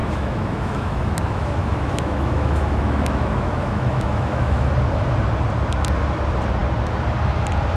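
Steady low rumble of outdoor background noise, with a few faint ticks scattered through it.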